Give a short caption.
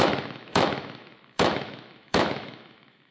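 Six rifle shots fired from a shoulder-held semi-automatic rifle, each a sharp crack with a short ringing tail.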